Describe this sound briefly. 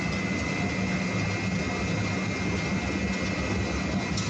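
Limestone grinding plant in operation, the YGM1620 high-pressure suspension grinding mill and its conveyors running: a loud, steady, dense machine noise with low hums and a high whine, and now and then a faint rattling tick.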